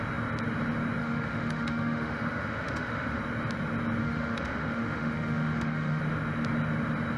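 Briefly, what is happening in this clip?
Cessna 152's four-cylinder Lycoming O-235 engine and propeller droning steadily in flight, heard inside the cabin.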